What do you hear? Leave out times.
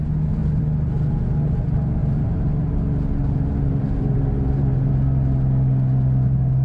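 2004 Nissan 350Z's VQ35DE V6 with aftermarket Motordyne ART pipes, resonated Y-pipe and Z1 muffler, heard from inside the cabin at a steady cruise: a loud, even exhaust drone. Its pitch sags a little.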